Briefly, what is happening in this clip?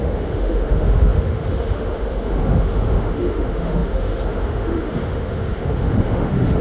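Bulk carrier passing close alongside the quay.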